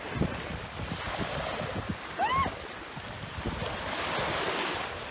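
Small waves washing in over a pebbly shoreline, with wind buffeting the microphone and a swell of surf hiss in the second half. About two and a half seconds in, a short high-pitched call rises and falls.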